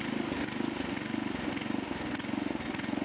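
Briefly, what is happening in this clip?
The 5 hp Briggs & Stratton single-cylinder engine of a 1991 Sears Craftsman tiller running steadily, still warming up after a cold start.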